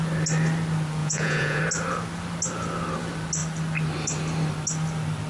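Northern cardinal giving faint, sharp chip calls, a little more than one a second, over a steady low hum.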